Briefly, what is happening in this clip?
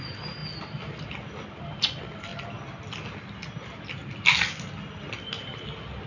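Close-up eating sounds of fuchka (panipuri): the crisp, hollow fried shells cracking as they are bitten, with wet chewing and squishing.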